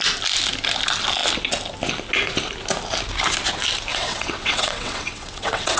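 Chewing of crusty toasted bread, with short crunches throughout, and then a loaf of cheese-topped toasted bread being torn apart by hand, with a cluster of crackles near the end.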